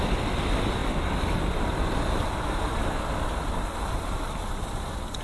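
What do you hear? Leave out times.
A Hero XPulse rally-edition motorcycle being ridden along, its engine and tyre noise buried under heavy wind buffeting on the microphone: a steady, dense rush, heaviest in the low end.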